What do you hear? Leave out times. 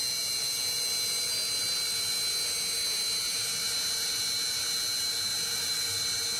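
Sukhoi Su-30SM fighter jets taxiing with their AL-31FP turbofan engines at low power. The sound is a steady high-pitched whine over a loud hiss.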